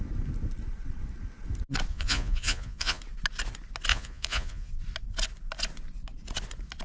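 Knife blade shaving a peeled wooden stick, starting about one and a half seconds in: a quick series of short, sharp scraping cuts, about three a second.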